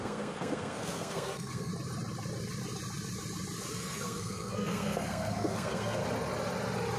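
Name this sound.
diesel engine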